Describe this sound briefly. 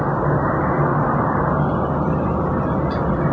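Steady, dull low rumble of background noise with a faint hum, with no clear events.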